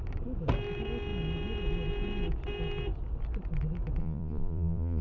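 Car horn sounding, held for about two seconds and then given a second short blast, over steady engine and road noise heard from inside a moving car.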